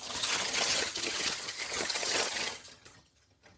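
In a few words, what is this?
plastic bag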